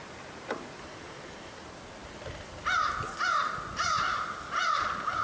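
A crow cawing about five times in quick succession, starting about halfway through. A single light click comes about a second in.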